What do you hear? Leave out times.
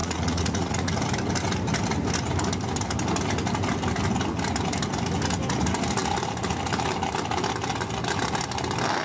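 Two drag-race cars idling loudly at the starting line: a supercharged Corvette with its blower through the hood and a red mid-1960s Dodge.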